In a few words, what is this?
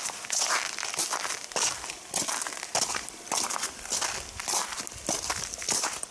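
footsteps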